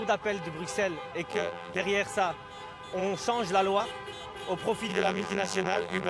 Place Poelaert, Bruxelles, Belgique - Taxis demonstration
Taxis protesting against Uber service.
Multiple taxi cars on the place, horns, klaxons. Voice in the megaphone and interviwe of a driver.
Manifestation de taxis contre la plateforme Uber.
20 December 2021, 10:20